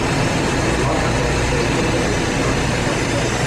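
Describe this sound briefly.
Steady, faint machinery hum with an even hiss from a perc dry-cleaning machine, with a few soft knocks as the leak detector is worked around the valve fittings.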